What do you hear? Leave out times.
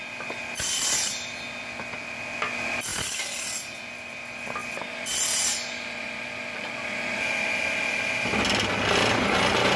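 Table saw running steadily with a whine.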